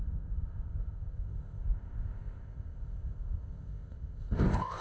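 Steady low rumble of a car's engine and road noise heard inside the cabin. About four and a half seconds in comes a sudden loud knock as the car bumps into the back of the car ahead.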